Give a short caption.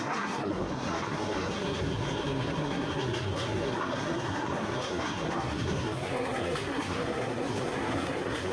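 The MTK-2, a small self-built rail vehicle, running along the track, its wheels rattling and clacking on the rails with scattered knocks over joints.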